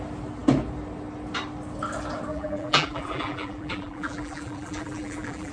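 Dishes and glassware being handled and set down: two sharp knocks, about a second in and about three seconds in, with lighter clicks between them, over a steady hum.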